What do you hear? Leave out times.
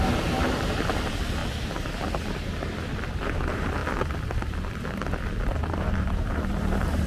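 Steady rain falling on a wet street.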